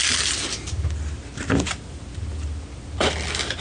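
Trading cards being handled and gathered up on a table: a few short rustles and slides, the first at the start, then about two seconds apart and twice near the end.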